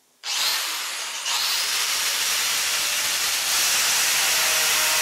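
Angle grinder with a steel wire brush switched on about half a second in, its motor whine rising sharply, then the spinning brush pressed onto a steel plate: a loud, steady scraping as it strips caked-on grime from the metal.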